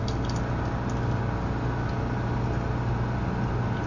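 M-Vac wet-vacuum DNA collection system's vacuum running with a steady hum, drawing the poured sample liquid down through the concentration filter, with a few faint ticks.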